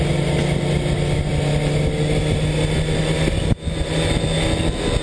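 Sport bike engine running at a fairly steady pitch, heard from the bike itself. The sound breaks off sharply about three and a half seconds in, where the footage cuts to another ride, then the engine sound resumes.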